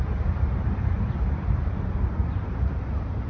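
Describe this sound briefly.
Boeing 747-400 jet engines at takeoff power heard from far off: a steady low rumble.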